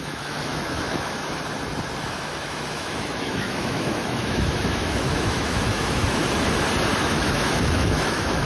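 Sea waves washing and breaking, with wind buffeting the microphone; the wash swells to its loudest about seven and a half seconds in.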